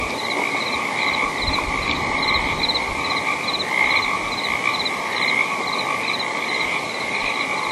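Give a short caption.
A steady chorus of frogs calling.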